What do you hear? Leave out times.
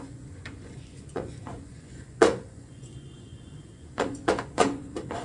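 Knife blade cutting through a soft steamed lentil cake and knocking and scraping on the plate beneath: irregular clicks and taps.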